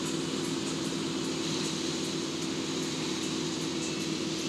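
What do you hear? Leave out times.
Towboat engine running steadily at wake-surfing speed, a constant low drone over the rushing hiss of the churning wake.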